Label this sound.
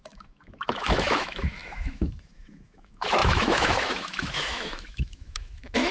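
water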